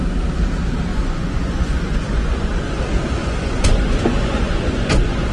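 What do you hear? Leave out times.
Trane TAM9 air handler's variable-speed blower running steadily with the media filter pulled out of its cabinet, a low rumble of moving air; it has ramped down to a lower speed now that the restrictive filter is gone.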